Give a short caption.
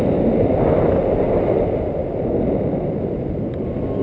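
Airflow buffeting the camera microphone in flight under a tandem paraglider.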